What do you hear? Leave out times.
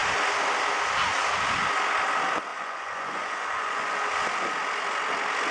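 Tractor engine running at a distance as it tows a fishing boat on its trailer up a sand beach, with a faint steady whine and a constant hiss. Wind buffets the microphone with irregular low rumbles.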